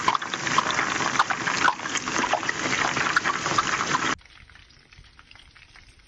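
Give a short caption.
Whole Cornish hens frying in hot oil, sizzling and crackling.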